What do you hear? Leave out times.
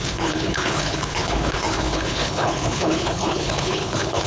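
Wooden spatula stirring a thick, cooking cornflour paste in a stainless steel saucepan, with faint, irregular scrapes and light knocks against the pan.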